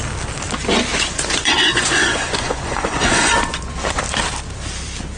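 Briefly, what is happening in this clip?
Cutlery and dishes clinking in a run of light, sharp knocks as food is served and eaten.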